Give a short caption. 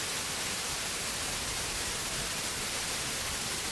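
Man-made waterfall cascading over rockwork into a pool: a steady rush of falling water.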